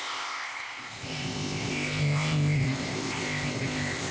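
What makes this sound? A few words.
orbital sander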